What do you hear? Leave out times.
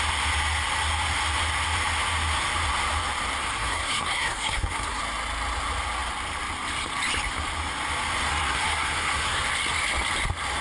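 Go-kart engine running at racing speed, heard from a camera on the kart.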